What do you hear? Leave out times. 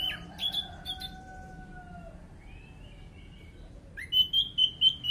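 Caged orange-headed thrush singing: three bursts of rapid, varied whistled and chattering notes, with a few quieter notes between them.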